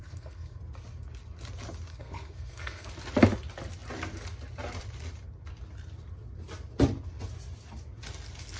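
Cardboard box and plastic wrapping being handled as a boxed balloon lamp is worked out of its packaging, with scattered rustling and crinkling. Two short, sharp knocks stand out, one about a third of the way in and one about three quarters of the way through.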